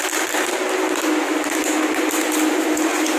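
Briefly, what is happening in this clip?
Cardboard toy box and a clear plastic bag of small toy bricks being handled.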